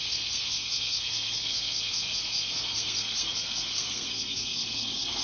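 Chorus of bear cicadas (kumazemi) singing together, a dense high pulsing about six pulses a second, over a steady low background rumble.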